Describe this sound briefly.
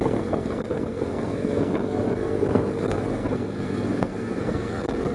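Motorcycle engine running at road speed, its pitch rising and falling gently with the throttle, with wind noise on the microphone and a few short knocks.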